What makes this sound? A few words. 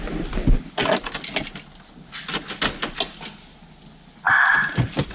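car engine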